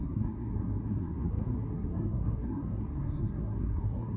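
Steady low rumble inside the cabin of a Boeing 737-800 taxiing, its CFM56 turbofan engines running at taxi power.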